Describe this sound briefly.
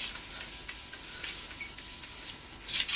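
Rubbing and wiping over glazed kitchen wall tiles in a run of uneven scrubbing strokes.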